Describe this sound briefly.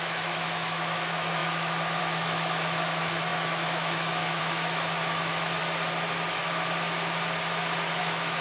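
3D printers running.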